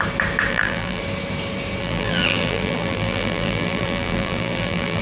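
Four quick sharp clicks, about five a second, then about two and a half seconds in a faint short falling chirp from the caged black-naped oriole, over a steady thin high tone.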